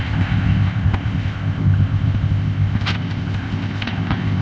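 A steady low engine-like rumble, with a few sharp crackles of a plastic snack wrapper being torn open, the last of them about four seconds in.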